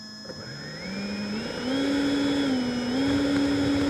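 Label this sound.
ducted fan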